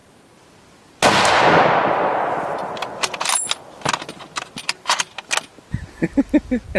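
A single rifle shot about a season and a half in, a sharp crack with a long echo rolling away through the woods, followed by a run of sharp clicks and knocks.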